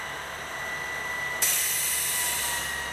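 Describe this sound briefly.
Grapple truck's engine and hydraulic knuckle boom running as the grapple claw swings: a steady high whine, with several short hisses and a few knocks.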